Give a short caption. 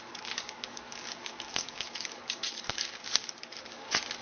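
A foil trading-card pack wrapper (2011 Topps Allen & Ginter) being torn open and crinkled by hand: a long run of irregular sharp crackles.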